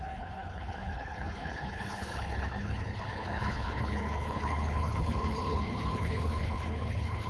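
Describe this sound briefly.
Diesel freight train passing close by: a Class 66 locomotive and a string of tank wagons rumbling over the rails.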